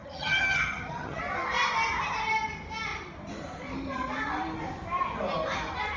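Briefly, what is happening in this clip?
Children's voices in a classroom, several pupils talking and calling out over one another.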